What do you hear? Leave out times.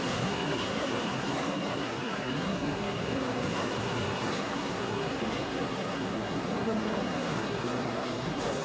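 R160 subway train running past at speed through the tunnel, a loud steady rumble of wheels on rail with long, drawn-out high-pitched wheel squeal over a low steady hum.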